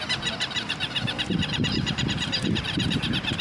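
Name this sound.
animal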